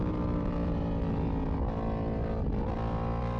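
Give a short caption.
Yamaha MT-10's 998 cc crossplane inline-four at full track pace: revs fall as the bike slows for corners and climb again on the throttle, several times over, with wind rush on the onboard mic.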